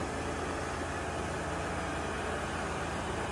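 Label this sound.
wood chipper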